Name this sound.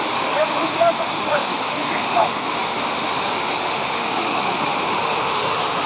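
rushing water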